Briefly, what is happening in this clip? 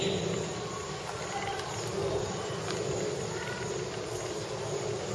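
Steady outdoor background of insects and birds.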